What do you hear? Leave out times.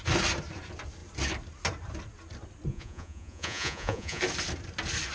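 Irregular rubbing, scraping and knocking as electrical wires are handled and pushed under the casting deck of an aluminum jon boat.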